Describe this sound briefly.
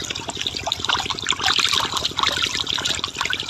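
Fish feeding at the water's surface: a continuous busy splashing and slurping, made of many small irregular splashes and plops.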